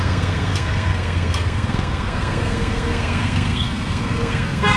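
Steady low rumble of road traffic, with a few light clicks in the first second and a half and a brief pitched beep near the end.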